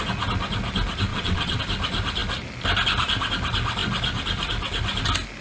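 Small needle file rasping across the side of a tiny metal doll buckle held in pliers, in rapid back-and-forth strokes that thin it down. The filing pauses briefly about two and a half seconds in and again near the end.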